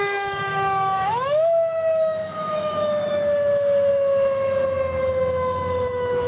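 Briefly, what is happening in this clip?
A fire department heavy rescue truck's engine running as it pulls out of the station bay.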